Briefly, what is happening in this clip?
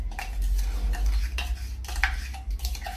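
Measuring cups and containers clicking and knocking as they are handled and tapped against a plastic bowl.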